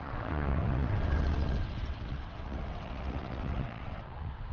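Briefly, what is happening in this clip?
Road traffic noise.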